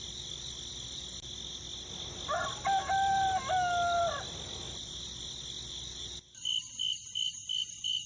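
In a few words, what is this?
rooster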